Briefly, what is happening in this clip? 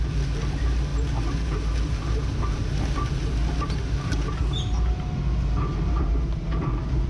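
Tractor engine running steadily under load while pulling a disc harrow through a field: a constant low drone with light rattles and clicks from the implement.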